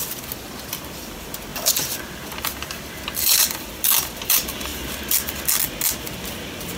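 Paper being torn and pulled apart by hand: a series of about seven short, sharp rips and crinkles, the loudest in the middle stretch.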